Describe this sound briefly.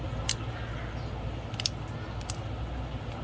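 A few short, sharp clicks and taps as an Oppo F11 Pro's plastic frame and screen are handled and pressed, over a steady low background hum.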